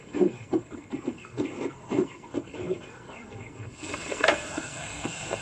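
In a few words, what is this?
chicken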